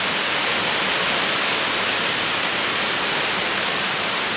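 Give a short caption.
Heavy rain and hail falling hard, a dense steady hiss of drops and hailstones hitting the ground and trees.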